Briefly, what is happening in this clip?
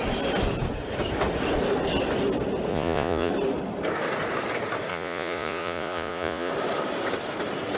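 Passenger coaches of a steam train rolling past at close range, with wheels clattering over the rail joints.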